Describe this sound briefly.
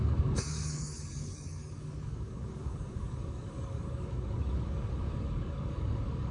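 Truck engine running.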